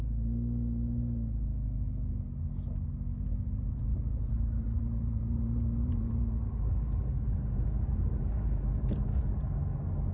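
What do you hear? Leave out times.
Car engine and road noise heard from inside the cabin while driving. The noise fades as the car slows almost to a stop.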